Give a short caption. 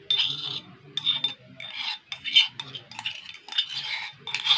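Fingers scraping the inside of a small steel cup, with the cup and utensils clinking against steel bowls: an irregular string of short scrapes and taps.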